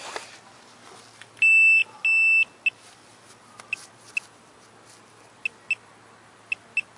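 Minelab Pro-Find pinpointer beeping over a buried target: two long high beeps about one and a half seconds in, then short beeps at the same pitch coming faster near the end as the probe closes in on the target.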